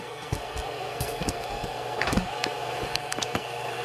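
Steady whirr of the Creality CR-10 3D printer's cooling fans, overlaid by scattered clicks and knocks of the camera being handled and set down.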